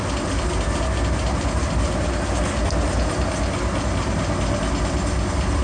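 Steady low background rumble, with a couple of faint ticks.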